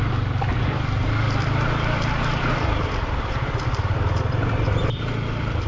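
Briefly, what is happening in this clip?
Yamaha R15 V4's 155 cc single-cylinder engine running steadily as the bike rides slowly over a rough dirt and gravel lane.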